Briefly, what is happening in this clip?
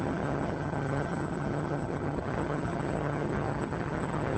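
Skywalker 1900 RC motor glider in flight, heard from its onboard camera: a steady rush of air with the electric motor and propeller humming underneath at an even pitch.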